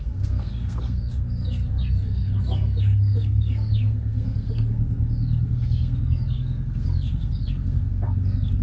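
Chickens peeping: a constant stream of short, high, falling peeps, several a second, over a steady low hum.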